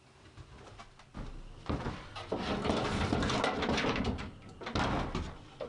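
Wooden fold-down table being lowered from the wall and its legs set in place: a run of knocks, scrapes and rattles of wood on wood, starting about one and a half seconds in and loudest in the middle, with another short clatter near the end.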